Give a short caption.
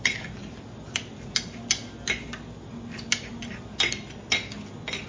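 Metal spatulas clinking and scraping on a chilled stone plate as ice cream is chopped and mixed.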